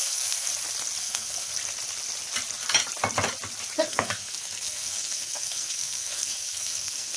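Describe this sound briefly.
Köfte meatballs and long green peppers frying in a pan, in the fat rendered from the mince, with a steady sizzle.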